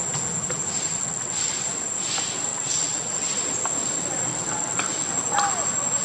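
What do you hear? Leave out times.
Steady high-pitched insect drone, one unbroken tone throughout.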